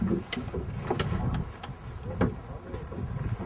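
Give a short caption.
Fishing boat under way: a steady low rumble of motor and wind, with a scatter of sharp clicks and knocks.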